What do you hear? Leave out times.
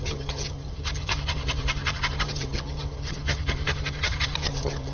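Felting needle stabbing rapidly into wool.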